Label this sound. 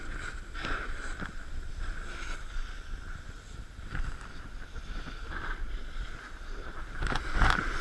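snowboard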